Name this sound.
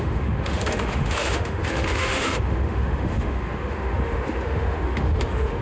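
car panel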